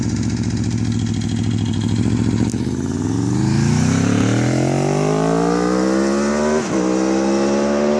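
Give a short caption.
Aprilia RSV4 Factory's V4 engine through an Akrapovic slip-on exhaust, echoing.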